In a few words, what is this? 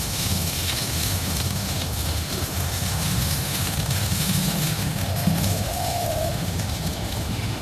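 pouring water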